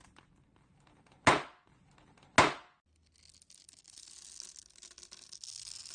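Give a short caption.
Hands squeezing a foil-covered slime ball: two sharp snaps.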